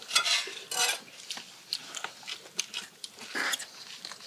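Close-up eating sounds: people chewing and slurping spicy kimchi stew, with scattered light clicks of spoons and chopsticks against stainless steel bowls.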